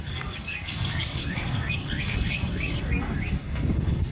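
A bird singing a run of about ten quick rising notes, which stop about three and a half seconds in, over a steady low rumble.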